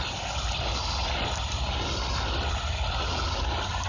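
Garden hose spray nozzle running, water spraying out in a steady hiss and spattering on concrete.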